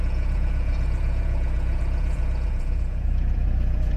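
Narrowboat's engine running steadily while cruising, a low even throb.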